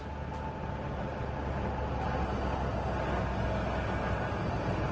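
Cessna 182's 300 hp fuel-injected engine and propeller running with a steady low rumble, heard from inside the cockpit as the plane rolls along the runway just after touchdown.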